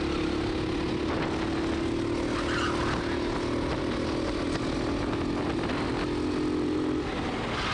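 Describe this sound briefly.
Racing kart engine heard onboard at speed.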